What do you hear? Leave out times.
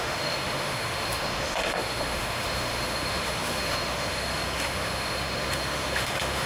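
Steady outdoor background noise with a faint thin high whine, broken by sharp knocks.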